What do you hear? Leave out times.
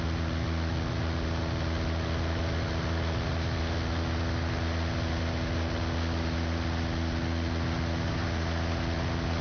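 Cessna 172's piston engine and propeller droning steadily in flight, a deep hum with a few steady tones over it and an even rushing noise.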